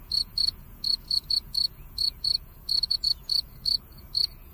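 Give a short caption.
Field cricket chirping.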